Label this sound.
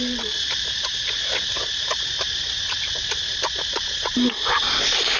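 human voice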